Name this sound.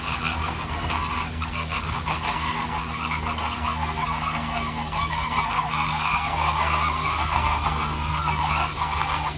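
flamingo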